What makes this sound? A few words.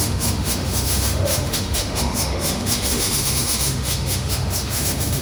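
hand rubbing sand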